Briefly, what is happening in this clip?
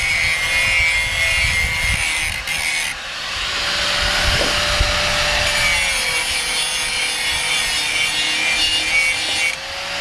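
Angle grinder grinding the steel trailer tongue clean to prepare it for welding.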